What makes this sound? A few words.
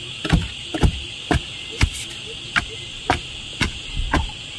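bamboo stake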